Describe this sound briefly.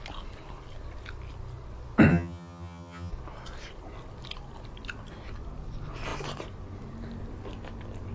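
Close-up eating sounds: chewing and biting with small crunches and mouth clicks as rice, fish and raw vegetables are eaten by hand.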